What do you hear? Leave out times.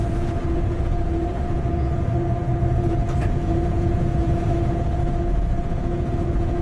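Freight locomotive running light along the track: a steady low rumble of the wheels and running gear with a steady two-note hum on top.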